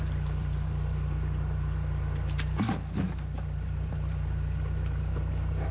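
Drain jetter engine running at a steady drone while jetting a blocked stormwater line, with two brief knocks, one at the start and one about two and a half seconds in.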